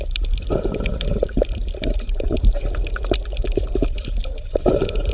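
Water bubbling: a dense stream of small pops and trickles over a steady low rumble, like an aquarium or underwater ambience.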